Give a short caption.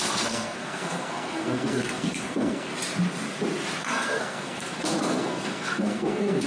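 Plates and spoons clinking and clattering as food is served at a table.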